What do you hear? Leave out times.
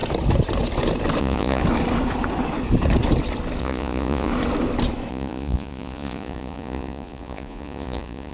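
Mountain bike ridden down a dirt trail: a steady rumble and rattle of tyres and bike over rough ground, with sharp knocks from bumps now and then.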